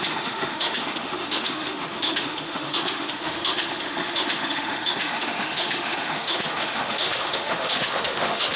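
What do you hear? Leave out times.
International Harvester Famous 6 hp throttle-governed stationary engine running steadily.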